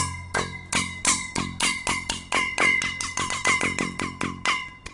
Taka-Töölö, Helsinki, Finland - Playing Sibelius Monument with hands
Binaural recordings. I suggest to listen with headphones and to turn up the volume.
Here I'm doing some "sound-tests" with Sibelius' monument. It's like a giant organ made with cylindrical metallic tubes, but it sounds good.
Recordings made with a Tascam DR-05 / by Lorenzo Minneci